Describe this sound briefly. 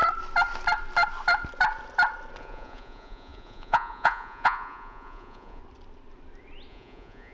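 Wild turkey yelping.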